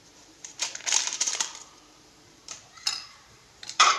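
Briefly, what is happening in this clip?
Hands rubbing and mixing flour in a plastic bowl: a few short rustling, scraping bursts.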